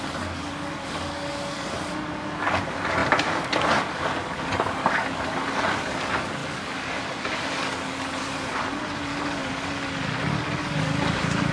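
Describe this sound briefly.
Komatsu PC240LC excavator's diesel engine running under working load.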